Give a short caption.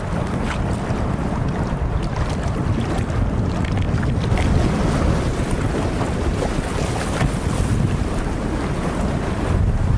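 Wind buffeting the microphone over the steady rush of fast river water around a moving canoe.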